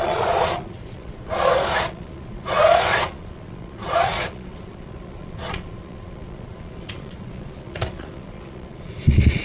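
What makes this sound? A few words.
palette knife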